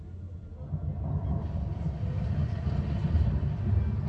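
Dark-ride car rolling along its track with a steady low rumble that grows louder about a second in.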